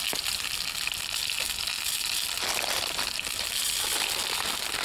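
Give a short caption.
Food frying over a campfire: a steady sizzle with many small crackles and pops, swelling a few times.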